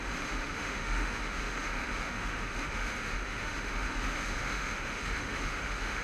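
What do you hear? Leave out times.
Motorcycle riding steadily along a lane: steady wind rush over the bike-mounted GoPro's microphone, with a low rumble beneath from the wind and the bike's engine.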